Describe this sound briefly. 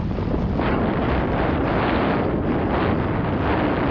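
Wind buffeting a helmet- or bike-mounted GoPro's microphone over the rumble and rattle of a CTM Scroll full-suspension mountain bike on a rough trail descent, with stretches of harsher clatter that come and go.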